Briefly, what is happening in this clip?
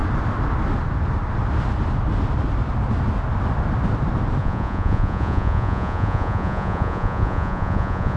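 Steady road noise of a car driving along: a low tyre and engine rumble that holds even throughout.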